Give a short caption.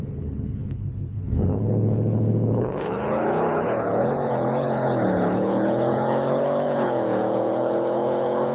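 Ford F-150's twin-turbo EcoBoost V6 accelerating hard away from a stop, revs climbing and dropping through several upshifts.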